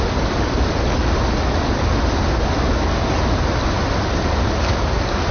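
Steady rushing of a shallow flowing creek over rocks, with a low rumble underneath and a couple of faint knocks near the end.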